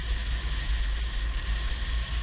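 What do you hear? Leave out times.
Racing kart engine running at speed, heard from a camera mounted on the kart, with a steady low rumble underneath.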